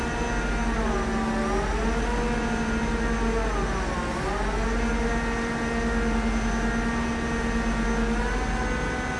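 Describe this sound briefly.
Tugboat diesel engines running under load, heard from the wheelhouse.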